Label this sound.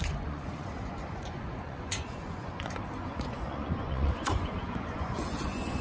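ambience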